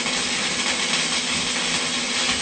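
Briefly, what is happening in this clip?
Electric arc welding on a metal frame.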